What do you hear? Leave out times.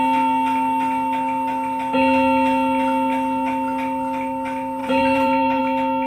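Mantel clock striking the hour on its gong.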